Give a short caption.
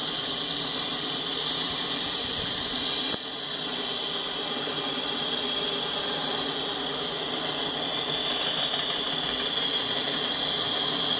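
Freight train of loaded coal hopper cars rolling past.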